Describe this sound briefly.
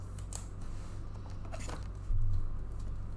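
Trading cards being handled: a few faint rustles and clicks as cards slide between fingers.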